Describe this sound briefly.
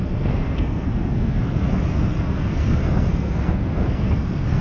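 Steady wind buffeting the microphone on the open deck of a ferry under way, over the rush of the ship's churning wake.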